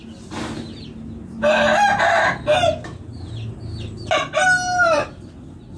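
Rooster crowing twice: a rough, hoarse crow about one and a half seconds in, then a longer, clearer crow near the end that drops in pitch as it finishes.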